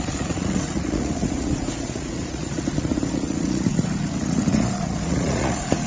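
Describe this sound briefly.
Single-cylinder trials motorcycle engine idling and blipped with short throttle bursts as it picks its way over rocks.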